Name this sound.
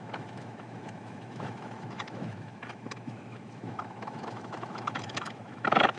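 screwdriver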